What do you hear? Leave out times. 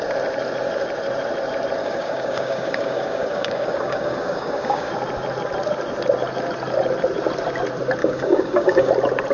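Underwater ambience picked up by a camera under water.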